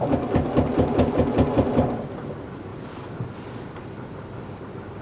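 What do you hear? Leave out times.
Domestic sewing machine stitching in two runs during free-motion ruler quilting of straight crosshatch lines.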